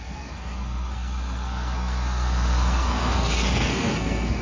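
A car driving past: engine rumble and tyre noise grow louder to a peak about three and a half seconds in, then begin to fade.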